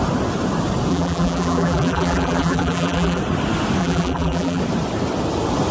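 Ocean surf breaking and washing up the beach in a steady rush, swelling about one and a half seconds in, with wind rumbling on the microphone.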